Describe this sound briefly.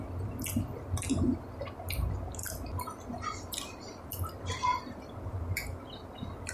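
Close-miked mouth chewing a mouthful of sabudana khichdi, soft soaked tapioca pearls with potato.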